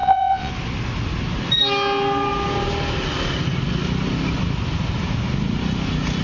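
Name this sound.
level crossing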